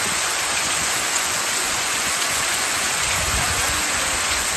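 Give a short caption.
Heavy tropical downpour: a steady hiss of rain falling on leaves, a patio roof, paving and lawn.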